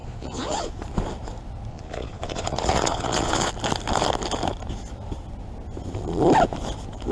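Outdoor jacket and fleece rustling and a zip being worked as hands rummage in a pocket, with a plastic packet crinkling in the middle; the loudest short rasp comes near the end.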